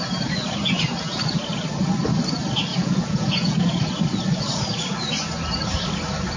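Heavy 18-wheel truck's diesel engine running low and steady as the truck and trailer reverse slowly, with birds chirping over it.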